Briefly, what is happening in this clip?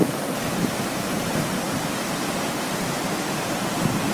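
Rain-swollen river water rushing over a weir and through the arches of a stone bridge, a steady churning of white water. A few brief low thumps of wind on the microphone break in now and then.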